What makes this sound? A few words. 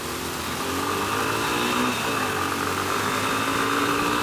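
motorcycle engine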